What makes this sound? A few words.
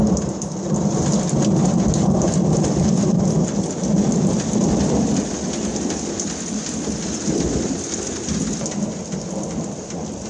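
thunderstorm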